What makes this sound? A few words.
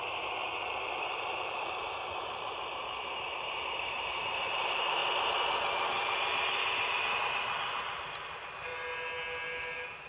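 model train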